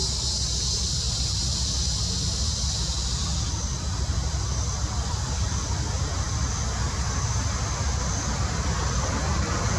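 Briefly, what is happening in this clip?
Insect chorus.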